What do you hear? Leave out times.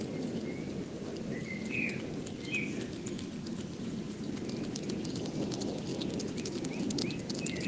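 European hedgehog chewing cheese, with rapid fine clicks of its chewing over steady low background noise.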